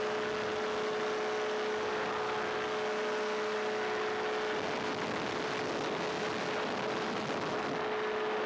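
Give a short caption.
Powered parachute's engine and propeller running steadily in flight, heard from on board: a constant, even drone with a strong steady hum over a dense hiss, with no change in pitch or level.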